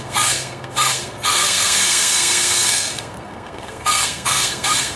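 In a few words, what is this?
air pump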